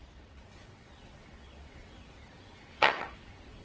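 Wooden 1x4 boards set down, knocking together in one sharp clatter about three seconds in, over a low steady background rumble.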